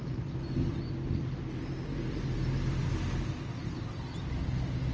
Seki - Dawn on Kameyama
A straightforward dawn chorus recording, but with the usual sound of Route 1 traffic competing with the birdsong. This was recorded as I awoke – still in my sleeping bag – on the West side of Kameyama at the foot of the path up Kannonyama.
Kameyama-shi, Mie-ken, Japan, 4 April 2015, 05:30